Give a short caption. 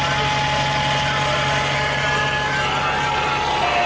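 Truck engine running steadily, heard inside the cab as a low drone.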